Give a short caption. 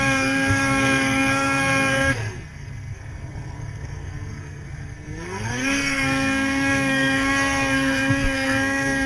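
Arctic Cat M8 snowmobile's two-stroke engine revving up and down while riding through snow.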